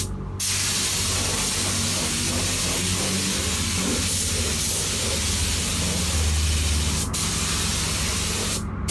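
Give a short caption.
Compressed-air paint spray gun spraying primer, a steady hiss.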